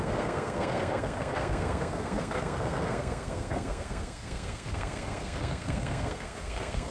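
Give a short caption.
Gusty storm wind buffeting the microphone: a steady, loud rumbling rush that swells and eases with the gusts.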